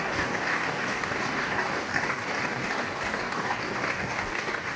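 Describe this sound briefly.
Crowd applauding steadily.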